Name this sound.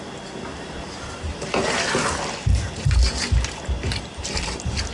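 spoon stirring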